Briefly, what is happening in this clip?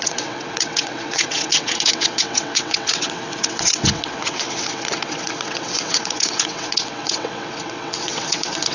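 Scissors cutting open a foil trading-card booster pack, with the wrapper crinkling.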